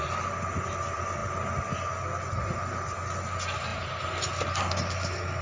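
Steady low machinery drone with a constant high whine above it, and a few faint knocks.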